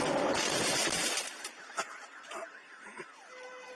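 Car crash: a loud crunching, glass-breaking noise that cuts off about a second in, then a single sharp knock. Near the end a car alarm starts up faintly.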